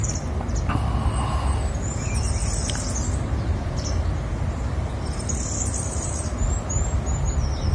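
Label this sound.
songbird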